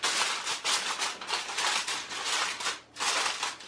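Aluminium foil crinkling and rustling as hands crumple and fold it to cover a roasting tray, in repeated bursts with a short break about three seconds in.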